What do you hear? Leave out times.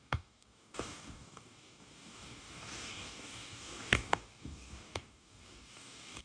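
A string of sharp joint cracks and pops, scattered irregularly.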